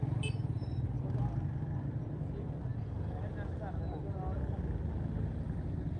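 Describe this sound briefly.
Busy market street ambience.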